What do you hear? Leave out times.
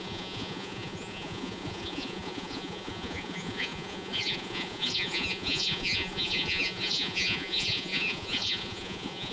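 Wild birds calling.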